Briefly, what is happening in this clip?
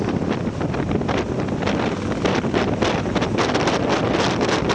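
Wind rushing over the microphone of a camera mounted on a moving motorcycle, a steady dense rush, with the motorcycle's engine running steadily underneath.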